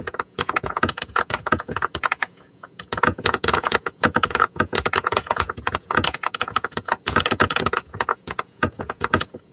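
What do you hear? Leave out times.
Fast, continuous typing on a mechanical keyboard.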